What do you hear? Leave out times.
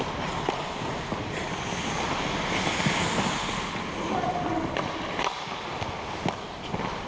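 Ice hockey play: skate blades scraping and carving on the ice with a steady scratchy hiss, broken by scattered sharp clacks of sticks and puck.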